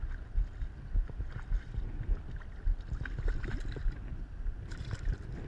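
Water sloshing and splashing close by, in short irregular splashes with a brief flurry of them about five seconds in, over a low rumble of wind on the microphone.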